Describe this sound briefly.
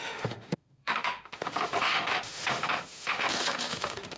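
Packaging being handled and unpacked.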